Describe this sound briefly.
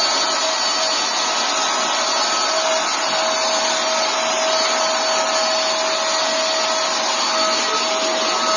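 Electric paint spray machine running.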